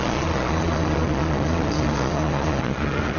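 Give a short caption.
A vehicle's engine and road noise heard from inside the cabin while driving, a steady low engine drone under the rush of tyres and wind.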